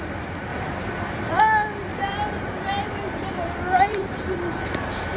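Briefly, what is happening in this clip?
Railway station platform ambience.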